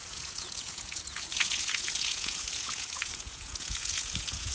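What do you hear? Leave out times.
Garden hose running, its spray splashing onto dirt and grass with a steady hiss.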